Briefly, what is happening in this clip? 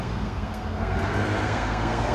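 Class 185 diesel multiple unit approaching, its engine note rising as it accelerates and growing louder over a steady low rumble.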